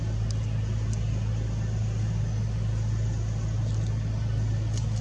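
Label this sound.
animal calls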